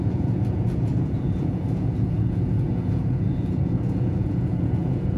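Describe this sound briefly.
Steady running noise of a BLS RBDe 566 electric railcar heard from inside its driver's cab: wheels on rails and the drive's rumble, with a few faint steady tones.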